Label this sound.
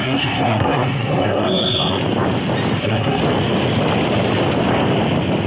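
wind noise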